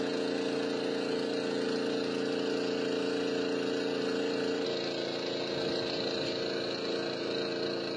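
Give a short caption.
Hitachi mini excavator's diesel engine running steadily while its boom and bucket are worked by remote control.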